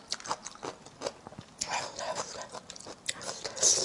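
Close-up crisp chewing of pickled bamboo shoot strips, a rapid run of short crunches several times a second, with a louder, hissy sound near the end.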